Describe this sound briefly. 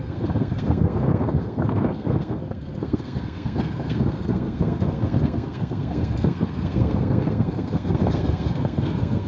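Tractor diesel engine running steadily while towing a New Holland large square baler, with the baler's pickup and plunger clattering rhythmically as it bales cut grass.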